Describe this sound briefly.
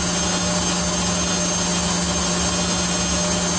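Hisense front-loading washing machine spinning a puffer jacket on its spin cycle: a steady motor hum with a high-pitched whine over a constant whir.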